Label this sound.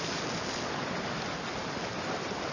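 surf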